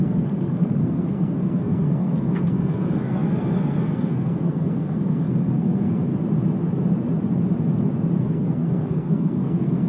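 Steady low drone of engine and airflow noise inside the cabin of an Airbus A330-300 climbing out after takeoff. The sound is even and unbroken throughout.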